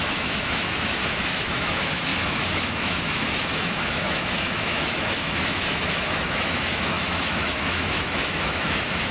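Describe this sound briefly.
A class 418 diesel locomotive's engine running as it pulls past close by, with steady low engine tones.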